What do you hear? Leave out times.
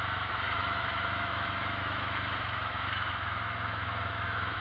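Side-by-side UTV's engine running steadily as it drives along a grassy trail, heard from inside its cab.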